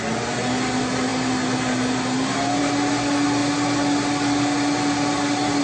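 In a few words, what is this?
blender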